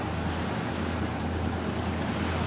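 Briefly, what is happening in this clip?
Steady low drone of a ship's engine carried over the water.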